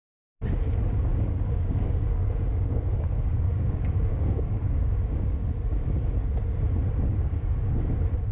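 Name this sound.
wind noise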